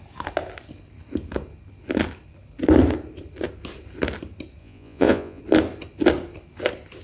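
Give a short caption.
Person biting and chewing black slate, a run of sharp, crisp crunches and grinding chews at an irregular pace.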